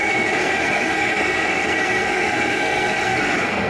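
Okuma Crown 762S-BB CNC lathe running, most likely its spindle turning at speed, with a steady high whine. The sound drops away just before the end, as the machine slows.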